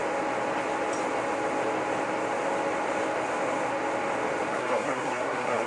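Lucas model 41 horizontal boring mill running steadily while its boring bar cuts a pin bore in a steel excavator quick-attach, a constant machine hum with several steady tones.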